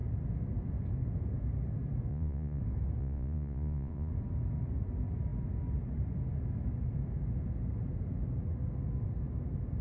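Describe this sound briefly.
Steady low rumble inside the cabin of an Airbus A350 descending to land: the noise of its Rolls-Royce Trent XWB engines and the airflow over the fuselage, with faint steady tones over it.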